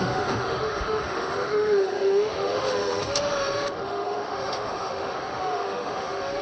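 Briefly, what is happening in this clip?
Electric motor and gear whine of a 1/10 scale Traxxas TRX-4 RC crawler, wavering up and down in pitch with the throttle.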